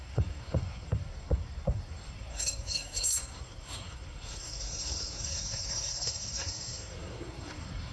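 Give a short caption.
A tent stake being hammered into the ground with a mallet.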